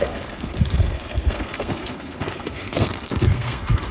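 Vizsla dogs moving about on loose gravel: irregular crunches and scuffs of paws on the stones, with a louder scrape about three seconds in.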